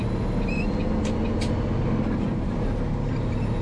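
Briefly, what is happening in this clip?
Heavy truck, a 2021 Peterbilt, running steadily at road speed, heard from inside the cab: a loud, even engine and road drone, with a few faint clicks.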